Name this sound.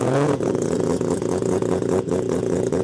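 rotary engine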